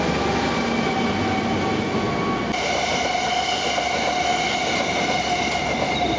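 A self-propelled track maintenance machine passing close by, its engine and wheels rumbling over the rails. About two seconds in, an electric multiple-unit passenger train on the far line takes over with a steady high whine over its wheel noise.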